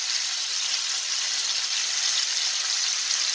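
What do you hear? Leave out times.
Marinated chicken pieces shallow-frying in hot oil in a pan, giving a steady, even sizzle.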